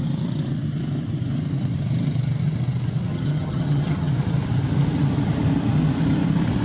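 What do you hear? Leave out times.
A pack of quarter midget race cars with single-cylinder Briggs & Stratton Animal engines racing around a dirt oval. Their engines run together in a steady buzzing drone that swells louder several times as the pack comes past.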